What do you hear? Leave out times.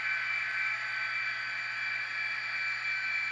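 ESU sound decoders in N scale diesel locomotives playing simulated diesel engine sound through their tiny speakers.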